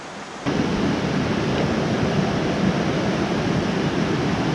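Mountain creek water rushing over rocks and riffles, a steady noise. It is soft for the first moment, then much louder from under a second in.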